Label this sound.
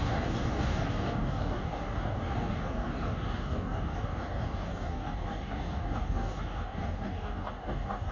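train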